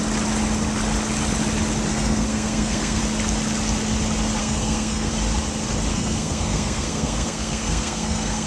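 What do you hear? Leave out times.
Ski boat's engine idling steadily with a low hum, over wind and water noise, as the boat creeps ahead taking up the slack in the tow rope.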